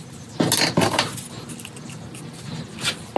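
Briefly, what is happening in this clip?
Small handling noises on a workbench as epoxy is mixed and spread.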